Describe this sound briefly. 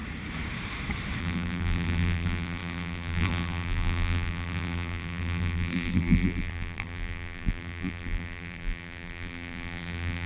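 Sea surf breaking and washing over coastal rocks, with wind buffeting the microphone.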